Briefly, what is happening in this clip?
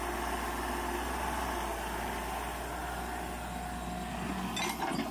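Mini excavator's diesel engine running steadily under hydraulic load, its note shifting as the arm and bucket work.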